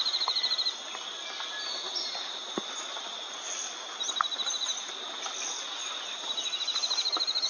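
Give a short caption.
Tropical forest insects buzzing steadily at a high pitch.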